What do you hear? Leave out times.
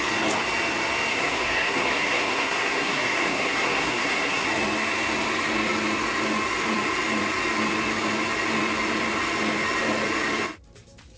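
Electric countertop blender running, blending avocado with milk and honey into a juice. The motor runs steadily.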